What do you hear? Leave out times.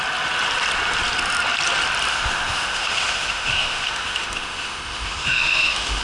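Steady rush of river current flowing around a wading angler, with scattered small ticks and splashes from a hooked trout fighting at the surface.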